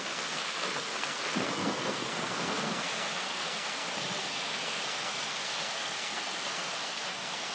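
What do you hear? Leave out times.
Heavy rain pelting a tent, a dense steady hiss, with a few short louder rumbles of thunder.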